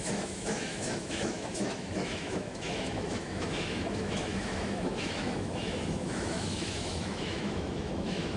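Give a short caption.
FS Group 625 steam locomotive 625.177 and its vintage passenger coaches rolling past.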